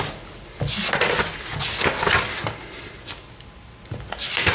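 Paper notebook pages being turned and handled, rustling in a few short bursts.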